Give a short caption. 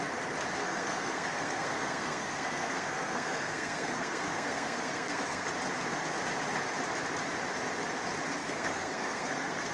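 Heavy rain falling steadily, a dense, even hiss with now and then a single louder drop striking nearby.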